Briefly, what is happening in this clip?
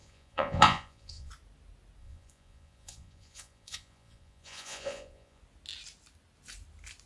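Scissors snipping through the tip of a plastic piping bag of slime: several short, crisp cuts with rustling of the plastic in between.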